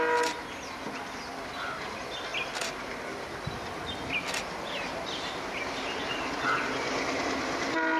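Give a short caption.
ALCO diesel locomotive approaching and sounding its multi-tone air horn in five blasts.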